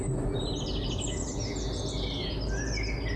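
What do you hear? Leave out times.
Birds chirping over a low steady hum.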